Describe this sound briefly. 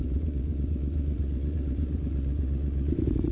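Triumph Scrambler 900's parallel-twin engine running through a ZARD aftermarket exhaust as the bike rides through town.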